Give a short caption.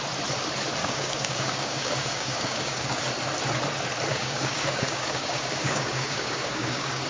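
Shallow, rocky woodland creek trickling and gurgling over stones in a faint, steady wash.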